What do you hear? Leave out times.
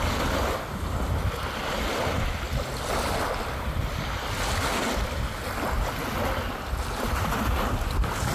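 Small Lake Superior waves lapping and washing up onto a sandy beach, swelling in repeated washes.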